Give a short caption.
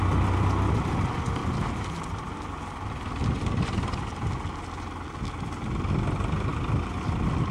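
Ford farm tractor's diesel engine running as the tractor drives away.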